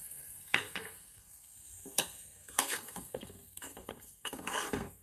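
Bombay duck fish cooking in hot oil in a steel pan with a steady sizzle, as tamarind pulp is poured in and stirred. A utensil knocks and scrapes against the pan several times.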